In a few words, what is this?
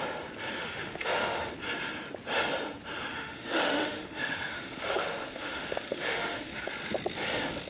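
breathing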